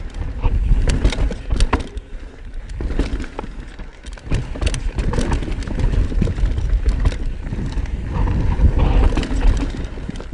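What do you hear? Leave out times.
Knolly Fugitive LT full-suspension mountain bike ridden fast down rough dirt singletrack: tyres running over dirt and rocks, with frequent rattles and clunks from the bike over bumps. Steady wind rumble on the helmet or chest camera's microphone throughout.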